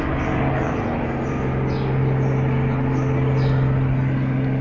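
A steady low engine drone, with small birds chirping in short high notes over it.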